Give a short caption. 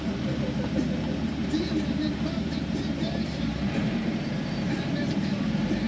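A 4x4's engine heard from inside the cab while crawling slowly over rock.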